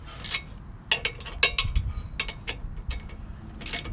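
Ratchet wrench clicking in short, irregular runs as it turns the forcing bolt of a Pittsburgh ball joint separator, building pressure to pop the control arm's ball joint loose. A sharper metallic click stands out about one and a half seconds in.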